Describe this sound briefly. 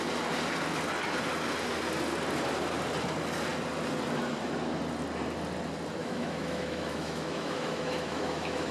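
A motor vehicle engine running steadily at idle, with a hum of several steady pitches over a wash of road noise.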